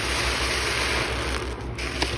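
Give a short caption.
Soap-soaked sponges squeezed by hand in sudsy water: wet squishing with fizzing, crackling foam that swells up in about four long squeezes.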